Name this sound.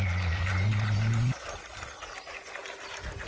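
RC boat motor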